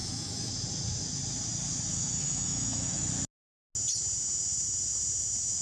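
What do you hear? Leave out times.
A steady, high-pitched insect chorus buzzing, swelling and fading in loudness.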